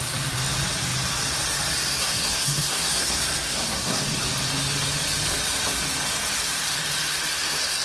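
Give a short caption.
Bachmann model 4-4-0 steam locomotives running on track, their motors and gearing making a steady mechanical running noise with a low hum that wavers in pitch.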